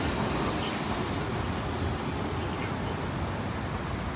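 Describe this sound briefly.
Steady rumble of street and tram traffic, easing off slowly.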